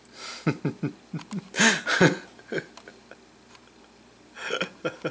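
A man's voice making short, non-word vocal sounds in two bouts, each starting with a breathy rush and breaking into a quick run of pitched pulses.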